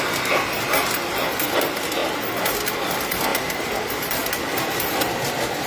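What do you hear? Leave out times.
Tinplate toy trains running on metal track.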